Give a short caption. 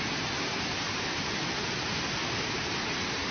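Mountain stream cascading over granite ledges and small waterfalls, a steady rushing of water whose tone shifts slightly a couple of times.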